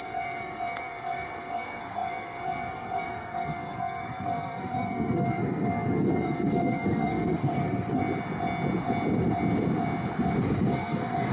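Japanese level-crossing warning bell ringing in a steady, evenly repeated tone. An EF210 electric locomotive hauling a container freight train approaches beneath it, its rumble growing louder from about four and a half seconds in.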